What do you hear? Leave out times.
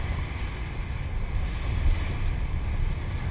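Steady low rumble of a sportfishing boat's engines running at sea, with wind on the microphone and the hiss of the sea.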